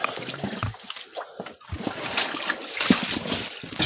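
Footsteps and rustling through ferns and undergrowth: a run of irregular crunches and brushing, with handling knocks on the camera.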